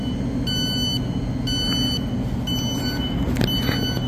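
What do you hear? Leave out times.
Door-closing warning beeps of a Thameslink Class 700 train.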